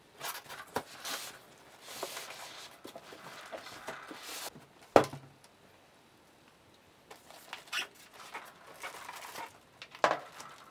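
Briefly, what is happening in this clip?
Packaging being handled: cardboard box and styrofoam end caps scraping and rustling in a run of irregular bursts as the packed heater is slid out.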